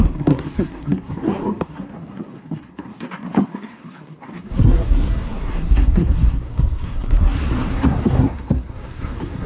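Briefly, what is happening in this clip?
Unpacking a boxed electric scooter: cardboard box handled and opened, plastic wrapping crinkling and rustling, and foam packing blocks pulled free, with repeated clicks and heavy bumps against the box.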